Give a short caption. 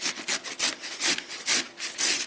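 Carrot being grated on a flat metal hand grater.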